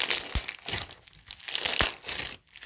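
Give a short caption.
Clear slime packed with small green bead-like balls being squeezed, folded and stretched by hand, giving a continuous run of wet crackles and tiny pops as the beads and air pockets squish together.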